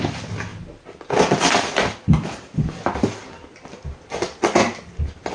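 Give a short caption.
Cardboard shipping box being opened by hand.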